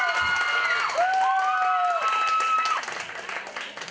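Audience applauding, with a few people calling out long held cheers that overlap each other; the cheers stop about three seconds in and the clapping goes on more quietly.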